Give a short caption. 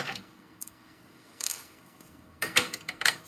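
Irregular light clicks, taps and rattles of hands handling cables and small parts against the sheet-metal chassis of an opened all-in-one PC, over a faint steady hum.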